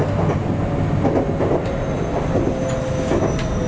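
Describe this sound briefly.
JR West 521 series electric train running, heard from the cab: a steady low hum with scattered rail clicks.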